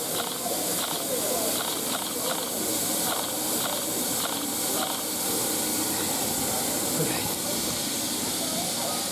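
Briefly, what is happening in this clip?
A steady hiss of steam from the standing LNER B1 steam locomotive no. 61306 Mayflower, with indistinct voices in the background.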